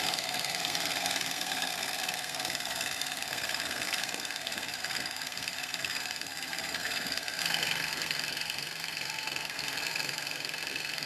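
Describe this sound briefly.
AtlasUSA AT-20U industrial automatic zigzag sewing machine running at speed, stitching a zigzag pattern through fabric.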